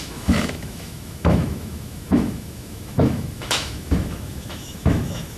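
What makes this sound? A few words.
thuds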